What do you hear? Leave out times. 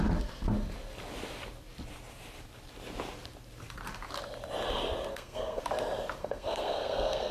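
Steam iron sliding over cotton shirt fabric on a padded ironing board, a steady rustle.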